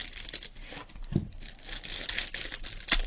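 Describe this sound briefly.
Trading card pack being opened by hand.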